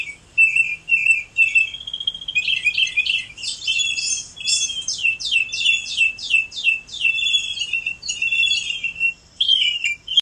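Songbirds chirping and singing in quick, repeated high-pitched phrases, cut off abruptly near the end.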